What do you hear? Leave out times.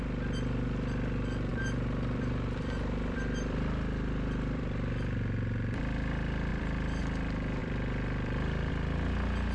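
ATV engine running as it is ridden, its note stepping up and down several times with the throttle.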